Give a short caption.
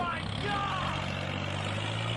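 Tractor engine running steadily at a low pitch that steps up and down a few times, as the tractor labours to pull a loaded brick trolley out of mud.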